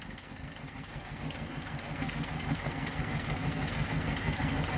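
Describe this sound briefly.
Kawasaki Z1 900 Super Four's air-cooled inline-four breathing through Yoshimura TMR carburetors.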